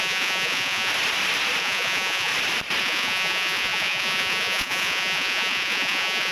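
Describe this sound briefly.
Heavy downpour in a storm with strong gusting wind.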